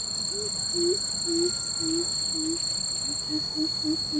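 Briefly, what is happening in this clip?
Coucal calling.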